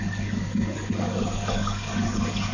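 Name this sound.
hot air station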